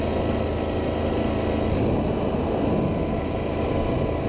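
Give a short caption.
A 2012 Honda Rancher ATV's single-cylinder engine running steadily at trail speed, with a loud low hum.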